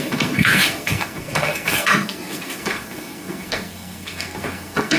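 Scattered light ticks and knocks of a puppy's paws and claws on a treadmill belt, mixed with phone-handling bumps in the first couple of seconds.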